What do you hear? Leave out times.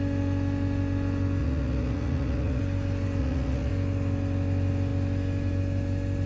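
Diesel engine of a Caterpillar CW34 pneumatic-tyred roller running at a steady speed while the machine works, heard from inside its cab: an even low hum with a constant drone over it.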